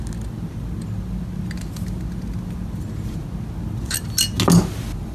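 Orthodontic pliers clicking against the wire arms of a rapid palatal expander as they are bent: a few faint ticks, then a quick cluster of sharp metallic clicks about four seconds in, the last the loudest.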